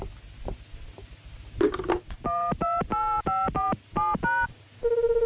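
A telephone handset picked up with a clack, then a push-button phone dialled: about ten quick two-tone keypad beeps. Near the end a steady warbling ringing tone sounds on the line as the call goes through.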